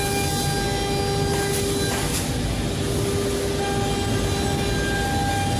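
Holztek D2400-CNC door lock and hinge boring machine running, a steady mechanical hum with a whine that drops out for a moment about two and a half seconds in, and a couple of light clicks.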